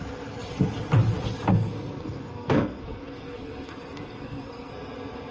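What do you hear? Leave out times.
Water running from a handheld shower head into a plastic basin while a kitten is bathed.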